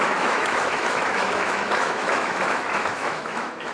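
Crowd applauding, a dense patter of many hands clapping that fades away near the end.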